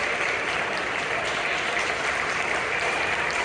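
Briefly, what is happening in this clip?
Audience applauding steadily, with a couple of brief calls from the crowd.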